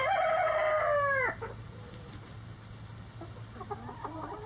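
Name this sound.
chickens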